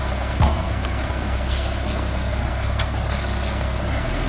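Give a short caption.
Diesel engines of old Mack garbage trucks idling and revving up to drive the hydraulics.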